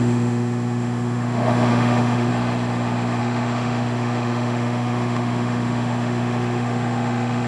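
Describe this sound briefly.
Hot air rework station's blower running with a steady motor hum.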